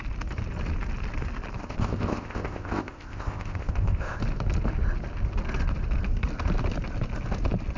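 Mountain bike descending a rocky dirt trail, heard from a GoPro on the rider: a steady rumble of wind on the microphone, with tyres crunching over rocks and scattered knocks and rattles as the bike hits bumps.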